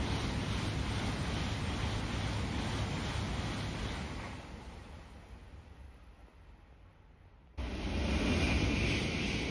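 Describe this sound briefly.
E7/W7-series Shinkansen trains running through a station at speed: a loud, steady rush of air and wheels on rail, swelling and fading with each pass. The sound breaks off and jumps abruptly a few times, and in one stretch a steady high whine rides over the rush.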